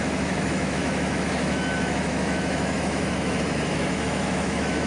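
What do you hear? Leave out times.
Diesel engine and hydraulics of a CAT tracked excavator running steadily as it loads large rocks into a Volvo articulated dump truck.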